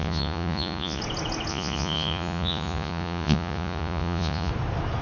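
A songbird sings a quick trill of repeated high notes over the first few seconds. About three and a half seconds in comes a single sharp knock, wooden hive frames bumping as they are pushed together in the box.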